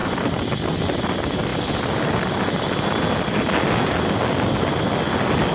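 Steady rushing wind on the microphone and the running of a zipline trolley's pulley along its steel cable during a fast zipline ride.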